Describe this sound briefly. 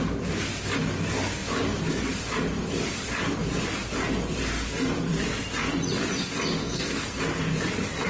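Water buffalo being milked by hand.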